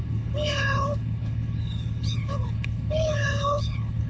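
A young, scared kitten crying with high-pitched mews: two longer calls with a short one between, over a steady low hum.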